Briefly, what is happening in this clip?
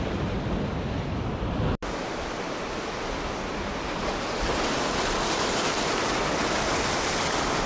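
Ocean surf breaking and washing on a beach, with strong wind rumbling on the microphone.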